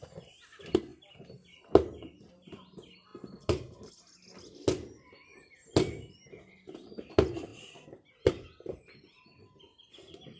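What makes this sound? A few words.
football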